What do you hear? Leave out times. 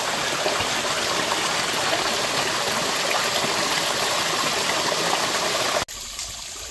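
Small mountain stream splashing as it falls over rocks into a shallow pool, a steady rush of water.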